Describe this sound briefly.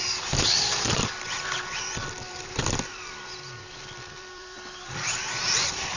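Xray XB2 2WD electric RC buggy, heard from on board: its 13.5-turn brushless motor whines up and down in pitch with the throttle over tyre rush, with several sharp knocks along the way.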